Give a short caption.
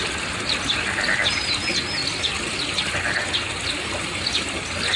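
Wild animals calling at a pond.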